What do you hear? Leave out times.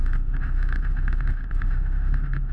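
Engine of an off-road vehicle running steadily while it drives along a muddy, rutted trail, a constant low drone with small rises and falls in pitch.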